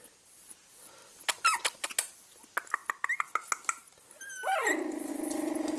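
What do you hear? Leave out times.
Three-week-old puppies squeaking.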